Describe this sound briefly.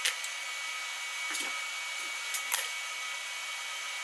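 Steel plates and hand tools clinking and knocking as they are handled, fitted and set down on a wooden workbench, in irregular sharp knocks.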